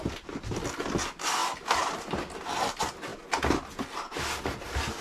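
Cardboard rustling and scraping as a divider insert is worked loose inside a delivery box, in irregular scuffs and knocks.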